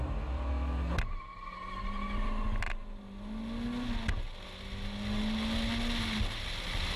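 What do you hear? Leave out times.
Turbocharged four-cylinder car launching off a drag-strip start line and accelerating flat out, heard from inside the cabin.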